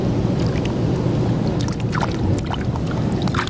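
Water splashing and trickling at the side of a canoe: scattered short splashes, thickest in the middle, over a steady low rumble.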